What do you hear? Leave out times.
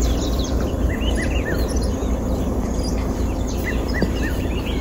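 Rural outdoor ambience: many small birds chirping on and off, a scattered chorus of short calls, over a steady low rumble.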